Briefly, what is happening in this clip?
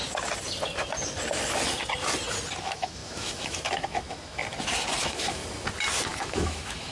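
Light clicks and rustles of a black plastic nursery pot being handled around a maple trunk while wire is tightened with pliers to hold it for an air layer.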